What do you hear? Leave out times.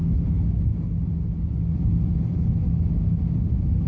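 Jet airliner cabin noise heard from a window seat on descent: a steady low rumble of engines and airflow.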